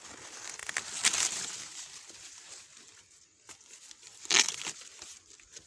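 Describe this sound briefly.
Corn leaves rustling and crinkling as someone pushes through the stalks.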